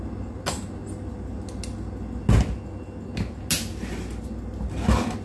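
Kitchen handling noise: about five separate clicks and knocks as a metal measuring spoon of mustard is tipped into a ceramic bowl and a plastic squeeze bottle is handled. The loudest is a low knock about two and a half seconds in.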